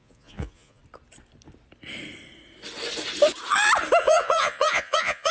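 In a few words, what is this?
laughter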